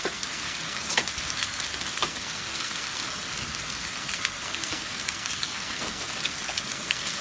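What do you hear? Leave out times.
Hail falling during a night hailstorm onto concrete, brick and mulch: a steady hiss dotted with sharp clicks of single hailstones striking hard surfaces, a few louder than the rest.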